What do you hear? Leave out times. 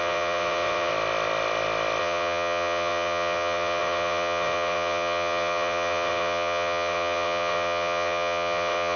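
Milwaukee M12 12-volt compact inflator's compressor running steadily under load while filling a low tire. The pressure is still far below its 12 psi set point.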